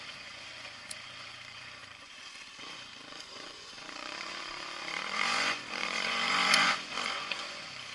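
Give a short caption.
Dirt bike engine heard close up from a camera on the bike, revving up and dropping back in repeated surges as it is ridden through the gears.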